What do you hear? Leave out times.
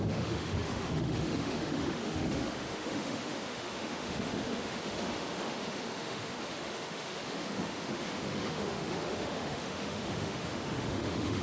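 Steady rain falling, with low rolls of thunder over it.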